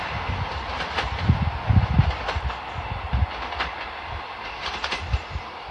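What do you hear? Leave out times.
Two coupled Class 153 diesel railcars running away down the line, their sound fading steadily, with a low rumble and scattered sharp clicks of wheels crossing rail joints.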